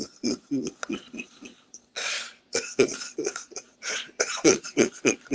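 A man laughing hard in rapid short bursts, with a breathy gasp a little after one and a half seconds in.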